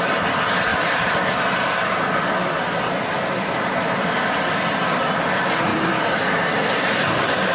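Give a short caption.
Steam locomotive 34053 Sir Keith Park, a Southern Railway light pacific, approaching at low speed with a train of coaches: a steady hiss of steam with wheels clicking over rail joints. It grows steadily louder as it nears.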